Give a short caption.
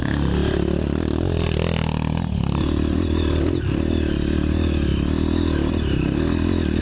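Off-road trail motorcycle engine running steadily under load, revs rising and falling, with clattering and scraping over rough ground.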